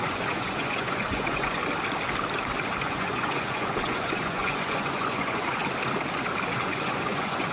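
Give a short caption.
Shallow rocky mountain brook babbling over stones, a steady, unbroken trickling rush.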